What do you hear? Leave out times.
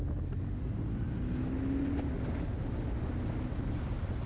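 Heavy wind rushing over a helmet-top action camera's microphone at road speed, with the BMW R1150R's boxer twin engine running steadily underneath.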